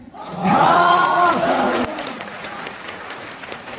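A loud shout from about half a second to two seconds in, followed by audience applause, a patter of many claps.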